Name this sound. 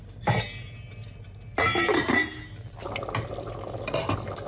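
stirring pot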